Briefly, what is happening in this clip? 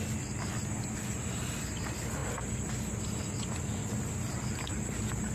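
Fingers mixing and squishing rice and chicken curry on plates.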